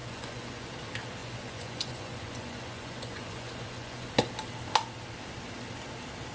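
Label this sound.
measuring spoon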